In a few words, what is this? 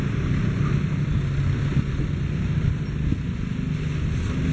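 vehicles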